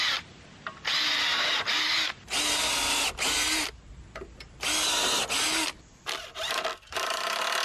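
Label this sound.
drill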